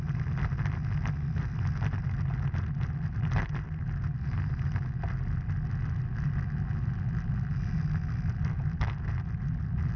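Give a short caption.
Steady, heavy low rumble of wind buffeting an action camera's microphone on the move, with a few sharp knocks from bumps in the road.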